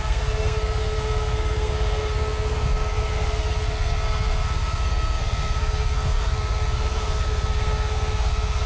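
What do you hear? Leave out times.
Car engine idling steadily, a constant low rumble with a steady whine over it.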